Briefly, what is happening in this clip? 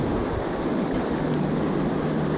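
Steady rushing of river current around a wading angler, with gusty wind rumbling on the microphone.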